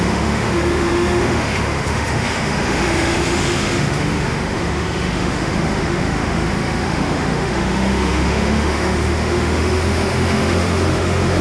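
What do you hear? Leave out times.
Go-kart's small four-stroke petrol engine running hard, heard from on board the kart, its pitch rising and falling with the throttle through the corners.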